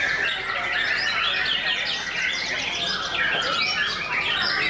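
Several caged white-rumped shamas (murai batu) singing at once: a dense, continuous tangle of overlapping whistles, trills and chirps.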